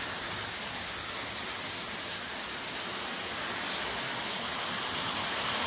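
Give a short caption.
Heavy rain falling steadily, an even hiss, with a low rumble swelling up a few times.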